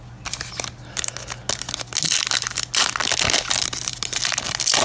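Panini Prizm trading-card pack's foil wrapper being crinkled and torn open by hand: a run of sharp crackles and rips, loudest about three seconds in and again near the end.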